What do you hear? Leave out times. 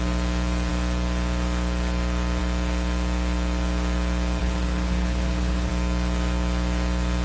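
Steady electrical hum with a layer of hiss, unchanging throughout. It is the noise of a silent film's transfer, with no locomotive sound on the track.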